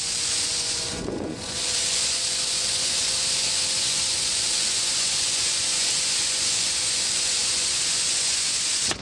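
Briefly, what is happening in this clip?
Wind noise over a camera microphone on a motorcycle at speed: a steady loud hiss with a faint engine tone beneath.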